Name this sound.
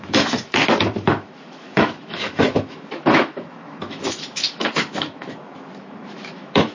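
cordless drill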